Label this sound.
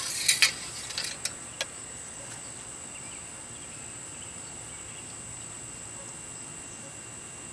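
handling clicks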